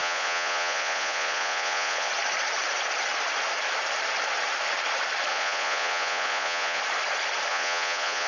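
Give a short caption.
Steady rush of running water, an even hiss with no change throughout.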